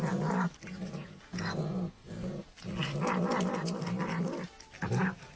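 A cat growling in a low, steady voice as it eats, in stretches of about a second with short pauses between.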